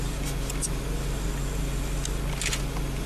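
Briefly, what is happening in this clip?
Steady low motor hum.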